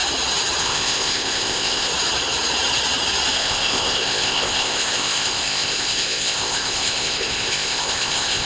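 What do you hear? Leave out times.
Sandblasting: compressed air and abrasive rushing from the blast nozzle in a loud, steady, unbroken hiss.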